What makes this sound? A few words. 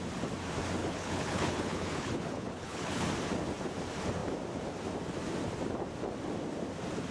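boat wake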